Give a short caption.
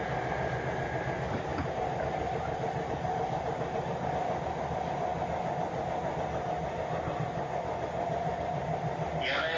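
Steady electrical hum and whine heard inside a car of a Sotetsu 7000 series electric train, holding an even pitch with no acceleration or braking.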